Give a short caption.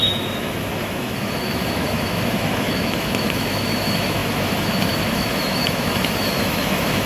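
A bus wading through deep floodwater, its engine and the rush of displaced water growing louder as it approaches.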